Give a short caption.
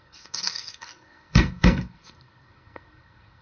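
Plastic squeeze bottle of dimensional paint being squeezed, spurting out paint with several short sputtering bursts. A single thump.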